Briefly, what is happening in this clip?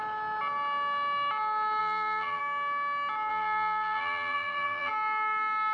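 Road traffic passing with a rising and falling rush.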